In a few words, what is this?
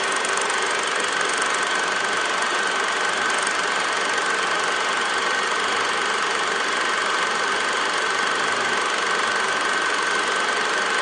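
machine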